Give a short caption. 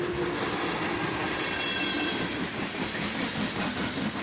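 Norfolk Southern freight train of tank cars rolling past: steady rumble and clatter of steel wheels over the rail joints, swelling louder a few times.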